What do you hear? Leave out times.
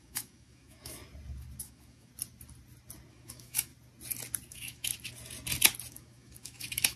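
Scissors cutting crepe paper: a string of short, irregular snips as a folded paper leaf is trimmed thinner.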